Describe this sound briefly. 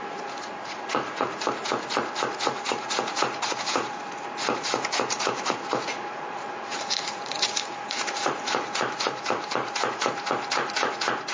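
Red cabbage being finely shredded with a long kitchen knife.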